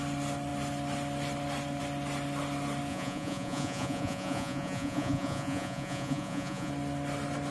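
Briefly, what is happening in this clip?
Vac-Tron vacuum excavator running steadily with a low hum, its suction hose drawing water and mud out of a catch basin.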